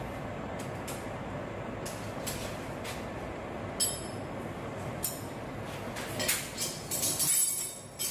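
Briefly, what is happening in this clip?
Steady mechanical running noise of a metal-turning lathe in a machine shop, with occasional sharp metal clinks of tools and calipers being handled.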